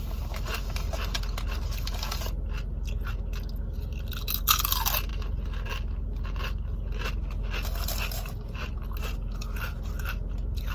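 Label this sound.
chip chewing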